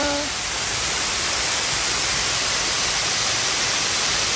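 Steady rushing of a waterfall pouring down a rock face, with a brief voice at the very start.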